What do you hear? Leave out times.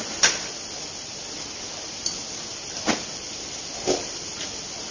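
Steady hiss with about twenty short clicks and taps scattered unevenly, from a metal energy-drink can being handled and sipped from.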